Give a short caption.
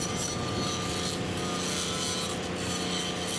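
Steady worksite noise.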